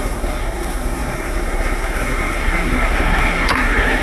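A motor vehicle's engine rumbling steadily and growing gradually louder, with a brief high-pitched sound near the end.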